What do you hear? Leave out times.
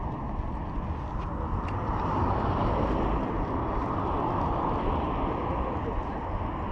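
Road traffic heard from a moving bicycle: a steady rush of wind and passing cars.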